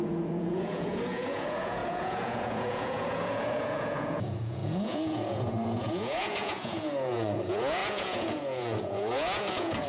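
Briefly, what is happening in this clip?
Lamborghini Aventador V12 exhaust revving hard in quick blips, the pitch shooting up and falling back again and again with sharp pops between.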